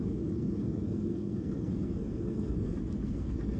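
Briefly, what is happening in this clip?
Passenger-cabin noise of a Boeing 737 landing: a steady deep rumble of engines and airflow on final approach, with a faint high whine.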